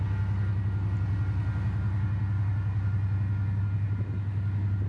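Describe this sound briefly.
Heavy engine running in a steady low rumble.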